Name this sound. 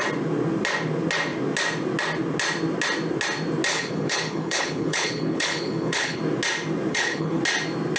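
hammer and anvil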